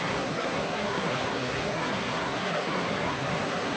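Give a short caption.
Steady rush of flowing water, an even noise with no breaks.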